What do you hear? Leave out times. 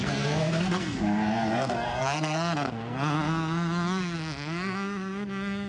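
Motocross bike engines revving hard and unevenly in deep mud, the pitch climbing and falling with the throttle as the rear wheels spin.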